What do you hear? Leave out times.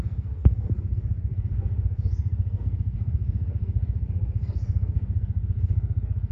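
A steady low engine hum, like a motor idling.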